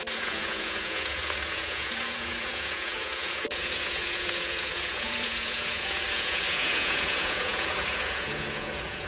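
Chicken pieces sizzling as they sear in a hot stainless steel pot, with a steady frying hiss. The sizzle swells a little as dark sauce is poured over the meat, then fades near the end.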